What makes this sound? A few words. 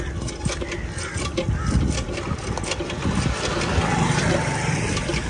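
vehicle engine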